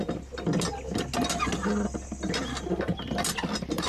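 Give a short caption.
Miniature DIY hand pump being worked by hand.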